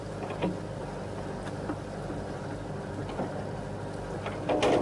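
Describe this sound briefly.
Steady engine-like hum.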